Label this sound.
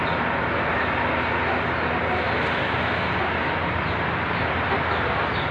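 chicken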